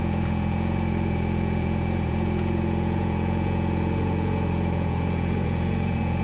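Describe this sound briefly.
Sport bike engine running at low, steady revs.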